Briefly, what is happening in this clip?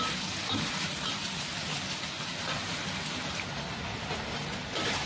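Stir-frying in a metal wok.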